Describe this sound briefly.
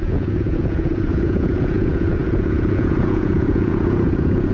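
Honda Shadow 750 ACE's V-twin engine running steadily at cruising speed.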